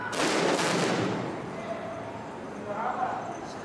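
Two sharp whooshing bursts about half a second apart, a moment after the start, from a martial arts student's fast practice movements, then a fainter short sound around three seconds in.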